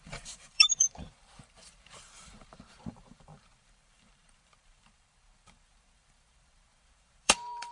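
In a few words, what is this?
air rifle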